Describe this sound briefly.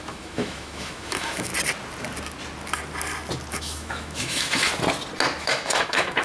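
Torpedo 15 portable typewriter being handled: irregular mechanical clicks and clatter from its carriage and keys, with a few denser runs of rapid clicks.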